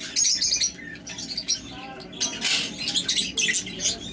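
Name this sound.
parrot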